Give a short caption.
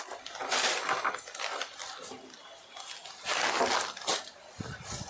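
Silk sarees rustling and swishing as they are handled, unfolded and spread out by hand, in several separate bursts.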